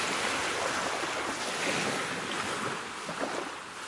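A soft, even rushing noise, like surf or wind, that slowly fades out toward the end.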